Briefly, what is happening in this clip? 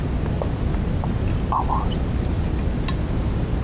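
Pull tab of a carbonated drink can being cracked open.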